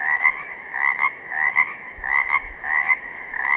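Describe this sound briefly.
Pacific chorus frogs (Pacific tree frogs, Pseudacris regilla) calling.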